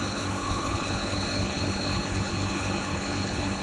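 Electric double-chamber maize grinder running steadily while grinding maize kernels: a constant motor hum under an even, dense whirr from the grinding chambers.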